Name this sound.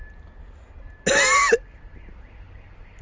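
fireworks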